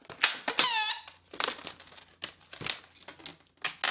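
Latex modelling balloons squeaking and rubbing against each other as they are twisted by hand, with one clear squeak about a second in.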